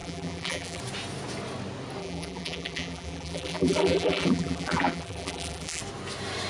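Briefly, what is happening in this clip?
Hand tools and small metal parts clicking, tapping and scraping at irregular intervals as small screws are taken out of a cordless impact wrench with a screwdriver, over a steady low hum.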